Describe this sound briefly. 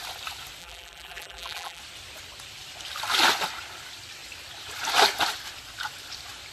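Stream water trickling as water spinach is washed in a woven basket, with louder sloshes and splashes as the basket is dipped.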